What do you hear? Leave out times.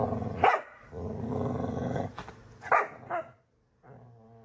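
Two dogs play-fighting.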